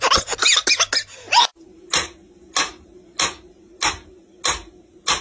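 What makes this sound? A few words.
metronome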